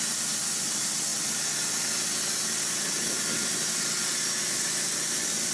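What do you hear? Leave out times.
Honda petrol engine of a portable bandsaw mill running steadily while its band blade saws lengthwise through a wooden beam, a continuous engine drone under a hissing, squealing cutting noise.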